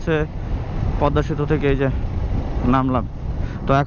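A Honda motorcycle running at road speed, its engine and the wind making a steady low rumble, with a man talking over it in short stretches.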